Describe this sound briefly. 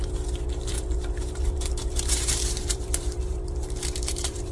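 Prairie dog gnawing and chewing fresh grass stalks: a quick, irregular run of small crunching and tearing clicks, over a steady low hum.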